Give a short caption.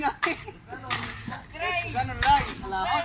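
Shovel blade scraping and striking through a concrete mix on the ground.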